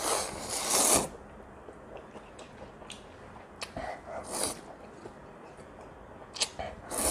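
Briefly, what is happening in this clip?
Ramen noodles slurped from chopsticks.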